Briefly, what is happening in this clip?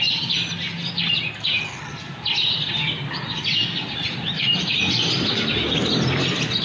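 A flock of swallows twittering from power lines: many short, quick chirps overlapping, dense for the first two-thirds and sparser after.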